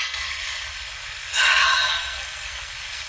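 Short breathy sounds from a person: a sharp intake of breath at the start and a longer sighing exhale about one and a half seconds in, over a steady low hum.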